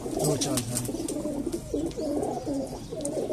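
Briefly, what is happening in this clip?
A flock of domestic pigeons cooing, many birds overlapping in a continuous wavering chorus, with scattered short clicks and rustles.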